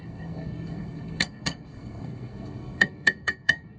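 Sharp metal-on-metal taps that each ring briefly, two about one and a half seconds in, then a quick run of four and one more near the end: a steel shackle being tapped down onto the end of a stainless steel rudder-cassette tube with a metal hand tool.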